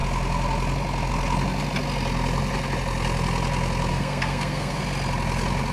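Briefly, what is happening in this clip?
Diesel engines of a JCB 3DX backhoe loader and a tractor running.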